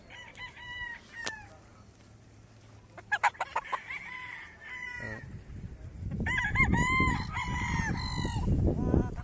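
Gamefowl roosters crowing: a shorter crow about half a second in and louder, longer crows from about six seconds in, with some clucking. A quick run of sharp clicks comes around three seconds in, and a low rumble sits underneath in the second half.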